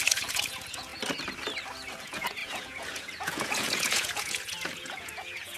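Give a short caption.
Chickens clucking, with a few short bursts of splashing as water and small fish are shaken out of plastic bottles into a metal basin.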